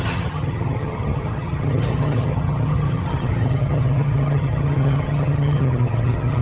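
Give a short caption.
Airguide centrifugal exhaust fan running with a steady low hum.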